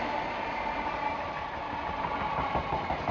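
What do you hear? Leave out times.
First Great Western High Speed Train passing close by on the through line.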